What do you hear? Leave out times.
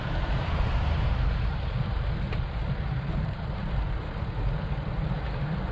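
Bicycle riding uphill on an asphalt road: a steady low rumble of wind and road vibration on the microphone.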